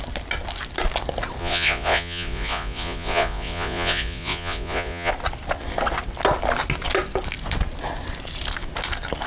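Close-miked eating: biting and chewing meat off the bone, with wet mouth clicks and smacks at an irregular pace. One sharper, louder click about six seconds in.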